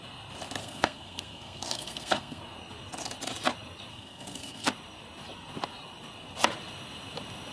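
A knife cutting through fresh bamboo shoots: about ten sharp cuts at uneven intervals.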